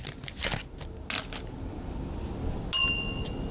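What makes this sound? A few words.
card pack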